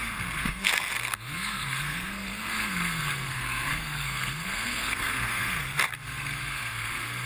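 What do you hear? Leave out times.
Jet ski engine revving up and down again and again as the craft runs over choppy sea, over a constant rush of water spray and wind. A few sharp thumps come as the hull hits waves.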